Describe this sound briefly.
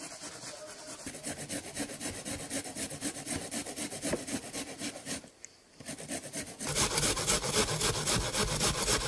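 Onion being grated on a metal hand grater: fast, rhythmic rasping strokes in several runs with short breaks between them.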